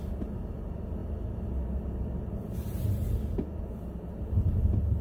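Car cabin noise while driving: a steady low rumble of engine and tyres on a snowy road, growing a little louder near the end.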